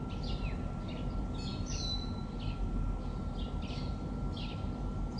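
Birds chirping: scattered short high calls, a few sliding downward in pitch, over a steady low background rumble of outdoor ambience.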